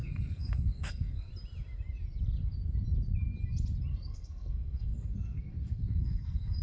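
Several small birds chirping and singing over a low, steady rumble. There is a single sharp click about a second in.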